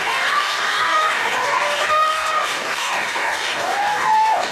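Audience applauding steadily, with several long cheering whoops rising and falling over the clapping.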